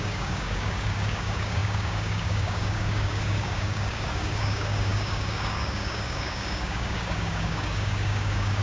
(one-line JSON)
{"title": "二叭仔溪, Shuangcheng Rd., Xindian Dist. - The sound of water streams", "date": "2012-01-18 15:37:00", "description": "The sound of water streams, Traffic Sound\nZoom H4n+ Rode NT4", "latitude": "24.95", "longitude": "121.49", "altitude": "39", "timezone": "Asia/Taipei"}